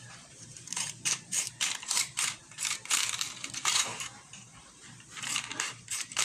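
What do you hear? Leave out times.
Scissors cutting strips into a thin plastic soft-drink bottle: irregular crisp snips and crackling of the plastic, with short pauses between cuts.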